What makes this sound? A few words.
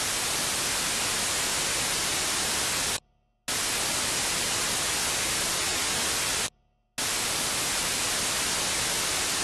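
static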